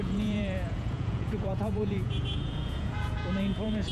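Busy city traffic heard from a Yamaha MT-15 motorcycle on the move: steady engine and road rumble, with short high vehicle-horn toots about half a second in and again just past two seconds.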